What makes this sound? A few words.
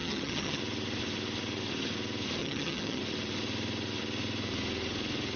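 motorcycle engine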